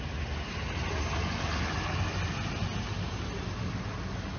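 Engine of a large emergency vehicle idling, a steady low rumble.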